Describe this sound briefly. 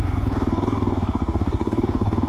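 Suzuki DR-Z400S single-cylinder four-stroke engine running as the dirt bike is ridden on trail.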